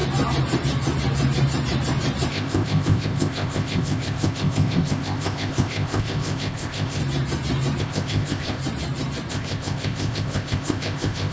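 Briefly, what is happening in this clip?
Whirlpool washing machine running with a steady, constant motor hum.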